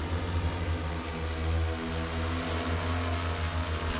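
Multirotor agricultural spray drone's propellers running steadily in flight: a loud, even hum of several held tones under a rushing hiss.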